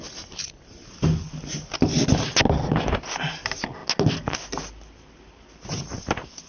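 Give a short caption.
Irregular handling noise from the phone that is recording, gripped and moved by hand: scattered knocks, rustles and scrapes on the microphone.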